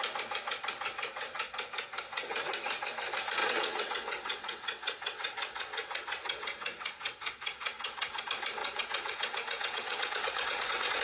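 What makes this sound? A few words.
toy tractor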